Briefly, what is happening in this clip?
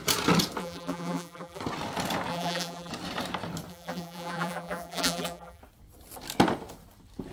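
Handling noise: irregular knocks and clinks with rustling and scraping between them, as of pipe parts and tools being moved about.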